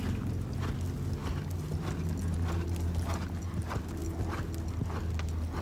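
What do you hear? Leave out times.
Paint horse cantering on a sand arena.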